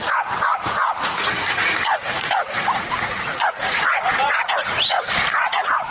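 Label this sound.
dog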